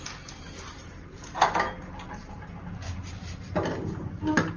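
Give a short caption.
Scattered knocks and clatter of a two-burner glass-top gas stove being handled and turned over on a tile floor.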